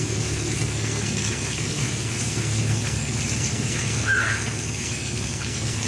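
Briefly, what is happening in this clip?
Artificial waterfall: a thin stream of water falling down a rock face and splashing steadily.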